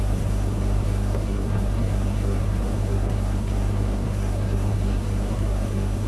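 Steady low electrical hum with a few faint ticks scattered through it.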